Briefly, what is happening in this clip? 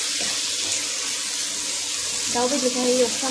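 Spice-coated chicken pieces sizzling in a hot non-stick frying pan, stirred with a spatula with a few light scrapes and clicks.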